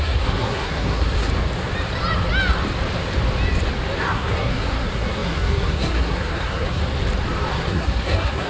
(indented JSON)
{
  "title": "refrath, saaler mühle, wellenbad - refrath, saaler mühle, mediterana, wellenbad",
  "description": "soundmap: refrath/ nrw\nrefrath, mediterana - wellenbad und pumpanlage, letzte badgeräusche vor dem umbau der alten hallenanlage im juli 2008\nproject: social ambiences/ listen to the people - in & outdoor nearfield recordings",
  "latitude": "50.97",
  "longitude": "7.14",
  "altitude": "93",
  "timezone": "GMT+1"
}